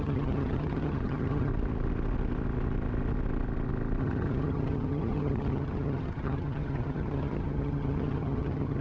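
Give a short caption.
Harley-Davidson Iron 883 Sportster's V-twin engine running at a steady cruise through a Two Brothers Racing Comp S stainless 2-into-1 exhaust, heard from the rider's seat.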